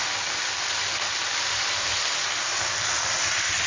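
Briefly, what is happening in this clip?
Chopped green chillies sizzling in hot oil with fried shallots in a wok.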